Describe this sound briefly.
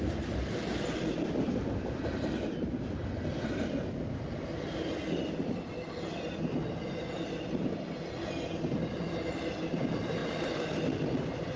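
Double-stack intermodal freight train's well cars rolling steadily past at close range: a loud rumble with the clickety-clack of wheels over rail joints. Squealing from the wheels comes and goes on top.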